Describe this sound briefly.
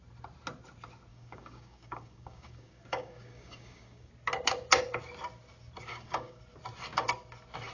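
A 3/16 ball-end hex driver turning a screw in a metal antenna clamp as it is tightened: scattered light metal clicks and scraping, in spells with short pauses.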